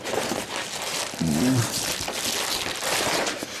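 Padded kraft-paper mailer crinkling and rustling as it is handled, with some tearing.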